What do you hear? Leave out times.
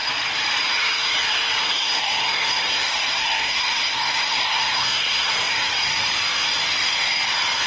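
Eurofighter Typhoon's twin EJ200 turbofan engines at taxi power: a steady jet whine over a rushing noise, growing gradually louder as the jet taxis closer.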